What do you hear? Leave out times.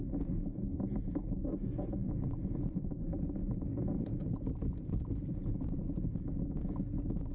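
Mountain bike rolling over slickrock.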